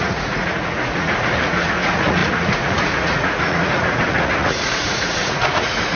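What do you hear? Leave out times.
Automatic bag palletizer running.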